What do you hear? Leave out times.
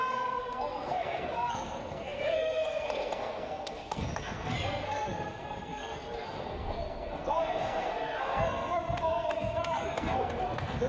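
Basketball game in a gymnasium: a ball dribbling on the hardwood floor amid the shouts and chatter of players, coaches and spectators, echoing in the hall.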